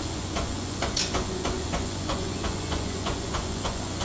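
Vertical milling machine's table being lowered with the hand crank: a regular click about three times a second as the handle turns, the loudest about a second in, over a steady hum and hiss.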